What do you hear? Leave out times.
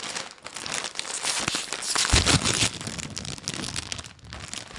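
Crinkling and rustling of a bag of pumpkin tortilla chips being handled and pulled open, close to the microphone.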